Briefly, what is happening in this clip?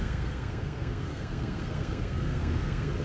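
Steady rumble of busy street traffic, mostly motorbikes passing close by.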